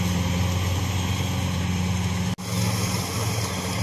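Kubota rice combine harvester engines running steadily with a low hum, the machines working a standing rice crop. The sound breaks off for an instant about two and a half seconds in.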